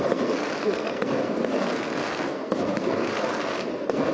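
Aerial fireworks display: a dense, unbroken barrage of many sharp cracks and bangs from bursting shells and crackling stars.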